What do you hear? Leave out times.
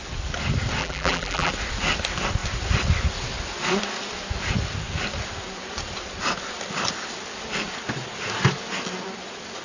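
Honeybees buzzing steadily over an open hive, with scattered clicks and knocks of the wooden frames being handled.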